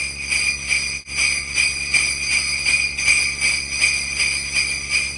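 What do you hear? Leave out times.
Sleigh bells jingling in a steady, even beat.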